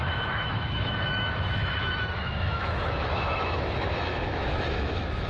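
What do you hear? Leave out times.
Boeing 757 airliner on landing approach.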